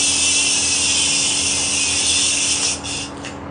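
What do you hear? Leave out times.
A yo-yo spinning on its string during a Cyclone trick, giving a steady high hiss.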